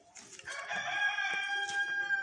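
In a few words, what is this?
rooster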